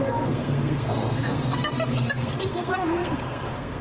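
Indistinct voices of several people over a steady low hum.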